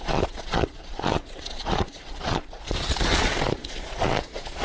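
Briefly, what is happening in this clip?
A person chewing big mouthfuls of soft crushed ice close to the microphone: a fast, even run of crunching chews.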